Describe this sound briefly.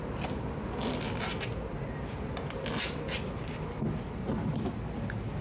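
Black Labrador retriever puppies scuffling against and mouthing a plastic pet carrier: scattered scraping and rubbing with a few light knocks.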